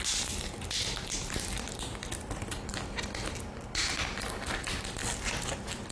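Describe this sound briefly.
Plastic blister packaging of a new SD card crinkling and crackling as it is handled and opened by hand, in irregular rustles with a few sharper crackles.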